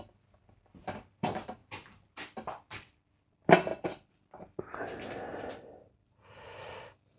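Light clinks and knocks of metal mower parts being handled in a box, a dozen or so short taps with the sharpest about three and a half seconds in. After that come two longer spells of soft rustling or scraping.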